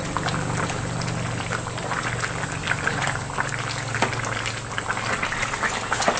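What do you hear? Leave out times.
Thick vegetable curry of bamboo shoot, potato and eggplant boiling in a kadhai: a steady crackle of popping bubbles.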